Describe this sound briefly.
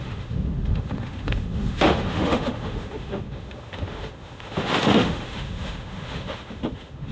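Wind rumbling on the microphone, with rustling and knocks from a truck-bed tent and camping gear being handled.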